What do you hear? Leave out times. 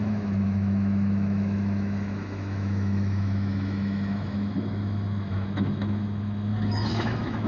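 Caterpillar 325LN hydraulic excavator's diesel engine running steadily under load as the boom, bucket and swing are worked. Bursts of hydraulic and metal clatter with faint high squeaks come as the arm moves.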